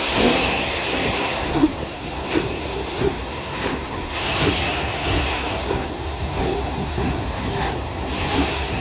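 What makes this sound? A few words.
steam train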